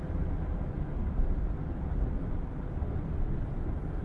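Inside the cabin of a 1970 Buick Estate Wagon cruising at a steady, slow highway speed: the 455 V8 running through its single exhaust, mixed with road noise in an even low drone.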